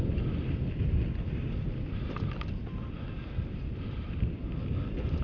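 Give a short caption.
Wind buffeting the microphone of a camera on a moving mountain bike, a steady low rumble mixed with the bike rolling over a dirt trail.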